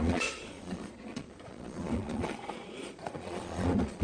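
Knocks and rustling of things being handled, with a louder knock at the start and another about four seconds in.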